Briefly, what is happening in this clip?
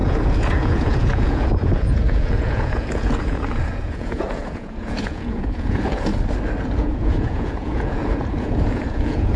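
Enduro mountain bike riding down a rough trail: wind rushing over the microphone as a steady low rumble, with the tyres and bike clattering over the ground in many sharp knocks.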